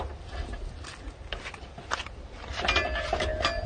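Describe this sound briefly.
Crank-handle screw jack on a Norwood HD36 sawmill bed leg being wound by hand to adjust the leg's height, its mechanism giving a run of quick, uneven mechanical clicks.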